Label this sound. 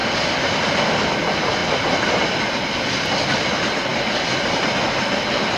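freight train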